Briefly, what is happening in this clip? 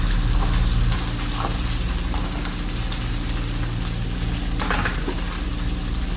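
Cooked rice frying in hot oil in a frying pan: a steady sizzle, with a spatula stirring and scraping it now and then.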